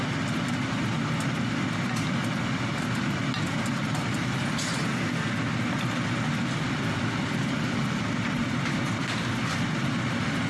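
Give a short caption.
Wooden spoon stirring chicken in a nonstick pot, knocking lightly against the pot a few times, over a steady rushing noise of the cooking.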